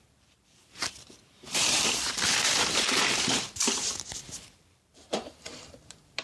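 Rustling and scraping handling noise, loudest from about one and a half to four seconds in, with a few light clicks and knocks before and after.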